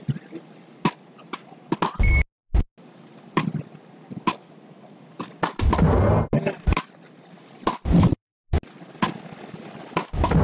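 Beach rackets hitting a ball back and forth in a fast rally, a sharp crack every half second to a second. There are two longer, louder rushes of noise about six and ten seconds in.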